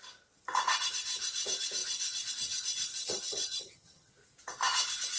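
Valve lapping in a Honda K20A2 cylinder head: a valve is spun back and forth against its seat with grinding paste, giving a gritty rasping in quick strokes. It starts about a second in, pauses briefly near the end, then starts again. The grinding is already going quieter as the valve face and seat bed in.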